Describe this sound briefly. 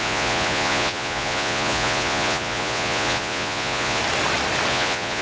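Heavy rain falling, a loud steady hiss of rain.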